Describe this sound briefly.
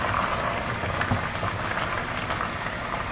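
Sliced carrots boiling in water in a kadhai on the stove: a steady, faint bubbling with fine crackles.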